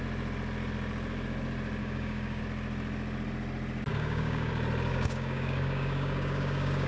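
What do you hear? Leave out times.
Kubota compact tractor's diesel engine running steadily as the tractor drives along.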